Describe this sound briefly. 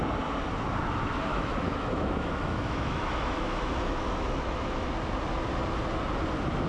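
Wind rushing over the microphone of a Dualtron X Limited electric scooter ridden at about 60 km/h, with a steady whine from its hub motors underneath.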